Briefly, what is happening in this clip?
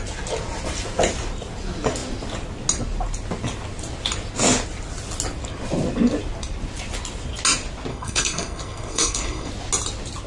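Eating sounds: a fork and metal chopsticks clicking and scraping against plates while noodles and fried egg are chewed.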